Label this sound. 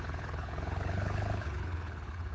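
ATV engine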